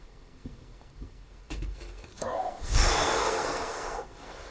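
Heavy cast-iron scraping plate set down on a milling machine column's scraped surface and slid across it, a low knock and then a hiss of metal on metal with faint high ringing. A strained breath from the men lifting it is mixed in.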